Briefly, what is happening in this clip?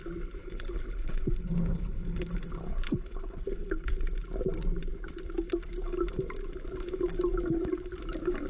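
Underwater sound of water moving past a camera carried by a swimming freediver: a steady low rush with scattered clicks.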